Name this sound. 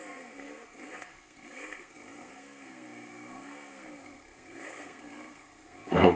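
dirt bike engine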